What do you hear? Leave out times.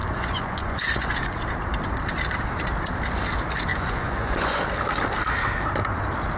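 Small clicks and scrapes of hands handling ice-fishing tackle, scattered through a steady low background noise.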